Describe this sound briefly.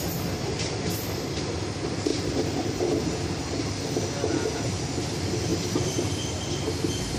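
Passenger train running along the track, heard from inside the carriage: a steady rumble and rattle of the wheels on the rails.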